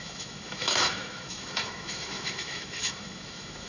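Small handling sounds at a hobby bench. There is one sharp tap about a second in, then a couple of faint clicks, as small modelling tools and the plastic model are put down and picked up on a cutting mat. Low room tone lies between them.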